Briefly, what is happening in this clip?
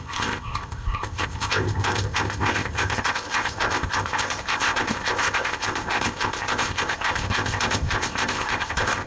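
1930s Fordson tractor's four-cylinder engine being hand-cranked and not catching: irregular clanks and knocks.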